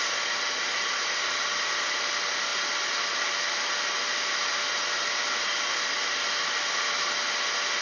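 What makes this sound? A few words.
blower fan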